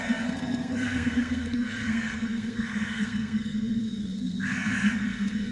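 A crow cawing five times in a harsh, ragged series, the last call after a pause of about a second, over a steady low drone.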